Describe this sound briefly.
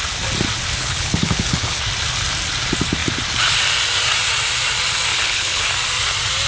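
Raw chicken pieces sizzling and frying in a large cast iron skillet on a wood-burning camp stove.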